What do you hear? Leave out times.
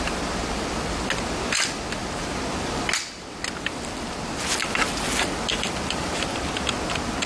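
Metallic clicks and rattles of a gun's action being worked.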